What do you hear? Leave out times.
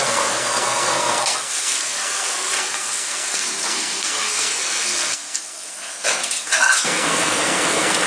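Kitchen sounds in quick cuts.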